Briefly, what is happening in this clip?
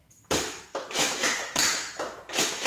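Nerf Zombie Strike Brainsaw dart blaster worked and fired repeatedly.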